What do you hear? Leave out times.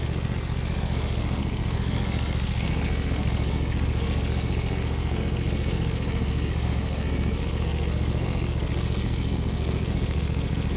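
A few clicks and knocks.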